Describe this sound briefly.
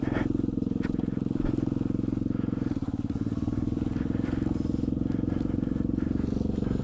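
Trailmaster TM29 pit bike's small four-stroke engine running fairly steadily while being ridden, its pitch dipping slightly a couple of times. A couple of light knocks sound over it.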